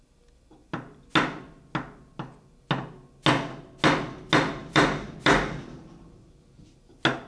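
Sharp metal-on-metal knocks with a short ring, about two a second: a hydraulic test head's body being knocked down over its steel piston rod to work the rod through a freshly fitted seal and O-ring. About ten come in a quick run, then after a pause one more, and another right at the end.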